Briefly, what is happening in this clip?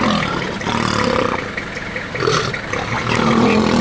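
Two male lions fighting, roaring and growling at each other without pause.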